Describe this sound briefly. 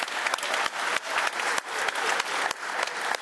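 A crowd applauding: dense clapping from many hands, with some sharp individual claps standing out close by.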